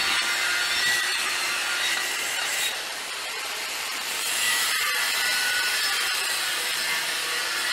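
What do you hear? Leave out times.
Grinder's abrasive disc grinding steel with a loud, harsh rasp that eases off briefly a few times.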